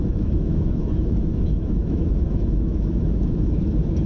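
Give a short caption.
Inside the cabin of an Airbus A320 on its takeoff roll: its IAE V2500 turbofan engines at takeoff thrust make a loud, steady low rumble.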